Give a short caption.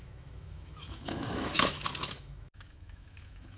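Toy cars and their plastic packaging being handled.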